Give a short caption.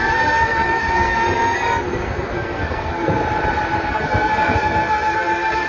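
Electric mountainboard motors whining steadily while riding, over a low rumbling hiss.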